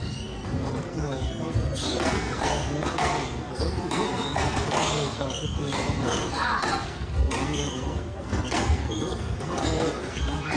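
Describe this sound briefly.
Squash rally: the ball hit by racquets and striking the court walls in an uneven series of sharp smacks.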